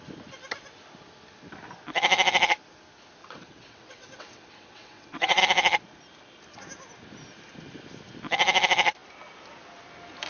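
Domestic goat bleating three times, about three seconds apart. Each call is short and wavering.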